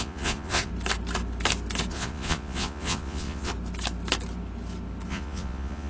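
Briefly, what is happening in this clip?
Tarot cards being shuffled by hand.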